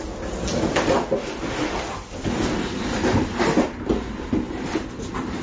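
Handling noise from unpacking and setting up a new chest freezer: a steady run of rustling, scraping and knocks from the packing and the freezer cabinet being handled.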